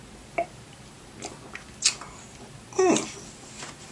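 Mouth sounds of drinking from a small plastic bottle: a few short, quiet swallows and lip smacks, then a murmured 'hmm' about three seconds in.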